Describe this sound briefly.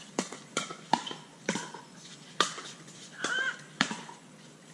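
Pickleball rally.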